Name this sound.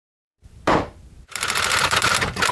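typewriter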